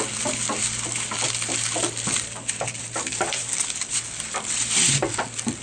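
Dry onion tops and papery onion skins rustling and crackling as they are twisted into a braid, with a louder crunch about five seconds in.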